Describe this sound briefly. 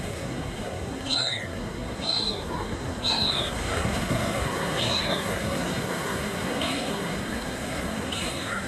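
Surf breaking and washing against a rock jetty, a steady rush of water.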